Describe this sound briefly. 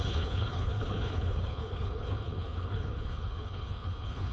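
Airflow of a paraglider in flight buffeting the camera's microphone: a steady, deep wind rumble with a rushing hiss above it.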